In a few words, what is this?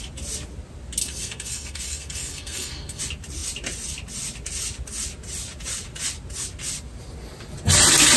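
water tap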